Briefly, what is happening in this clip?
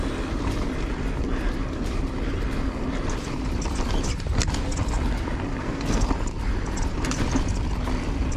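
Riding noise from a helmet- or chest-mounted GoPro on a Canyon Strive enduro mountain bike descending a rocky trail: a steady rush of wind on the microphone and tyres rolling over dirt and stones, with scattered clicks and rattles from the bike.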